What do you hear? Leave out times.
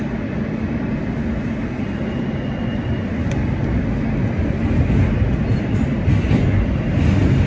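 R160 subway train heard from inside the car as it pulls out of a station and speeds up into the tunnel.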